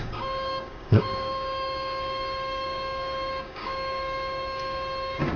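Y-axis stepper motor of a Langmuir Crossfire Pro CNC plasma table whining at a steady pitch as the carriage is jogged toward the limit switch, with a short break about three and a half seconds in. A short thump comes just before the whine starts, and a click about a second in.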